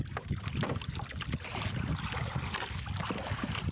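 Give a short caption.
Steady rush of wind on the microphone and choppy water slapping against a small wooden outrigger fishing boat at sea.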